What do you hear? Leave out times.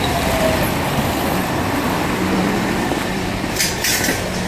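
Street traffic: a car's engine running steadily with road noise.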